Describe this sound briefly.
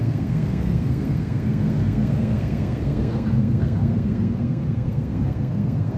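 Street ambience: a steady rumble of road traffic with the indistinct voices of passing pedestrians rising and falling.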